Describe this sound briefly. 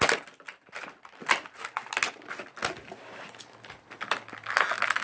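Plastic toy packaging being cut and pulled apart: crinkling plastic with many quick clicks and snips.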